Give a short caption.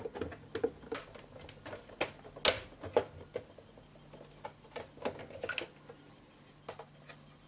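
Plastic top cover of a Toshiba TDP-S8 projector being pried off its case: a run of sharp plastic clicks and snaps as the casing is worked loose.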